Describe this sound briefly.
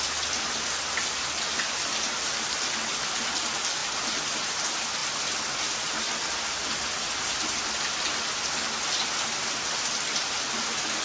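Heavy rain falling steadily: a constant hiss of downpour with an occasional sharper drop tapping nearby.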